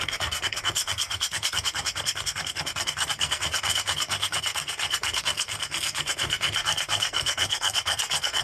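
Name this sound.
bone scraping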